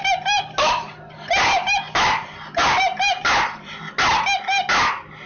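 A puppy yipping and barking, a rapid run of short high-pitched yips in clusters of two or three, with sharper barks in between.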